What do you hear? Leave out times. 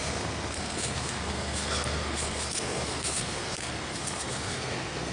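Small scrapes and sharp clicks of a hand handling a freshly dug-up tube and loose soil close to the microphone, irregular throughout.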